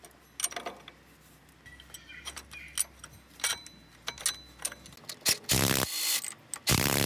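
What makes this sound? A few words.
loader engine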